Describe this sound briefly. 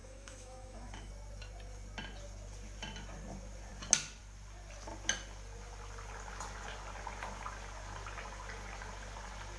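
A wheat-flour puri deep-frying in hot oil in a kadhai.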